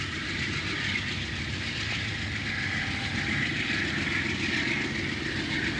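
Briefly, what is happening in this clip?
Train rolling past, its cars' steel wheels running on the rails with a clickety-clack.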